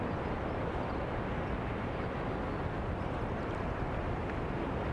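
Steady wind buffeting the camera microphone on a kayak at sea: a constant low rumbling rush with no breaks.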